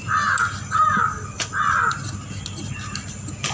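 Three harsh bird calls in quick succession in the first half, with a few sharp clicks around them.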